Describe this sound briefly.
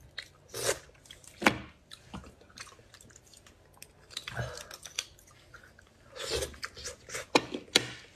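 Close-miked eating of beef bone marrow: wet chewing and sucking sounds, with irregular clicks from a metal spoon scraping inside the bones and tapping the bowl.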